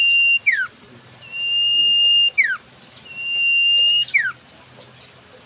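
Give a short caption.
Common iora (cipoh) singing its 'sirtu' call over and over.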